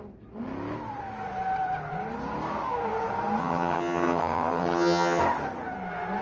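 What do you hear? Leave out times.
A white Chrysler 300's engine revs up and falls back over and over while the tyres spin and skid through donuts on a loose, dusty surface.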